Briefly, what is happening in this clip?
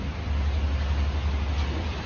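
Steady rain falling on a tin roof: an even hiss with a low rumble underneath.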